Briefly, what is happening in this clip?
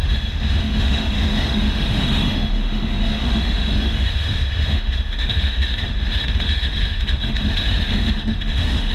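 Steady wind rushing over the microphone on top of low road rumble from a vehicle moving at speed downhill.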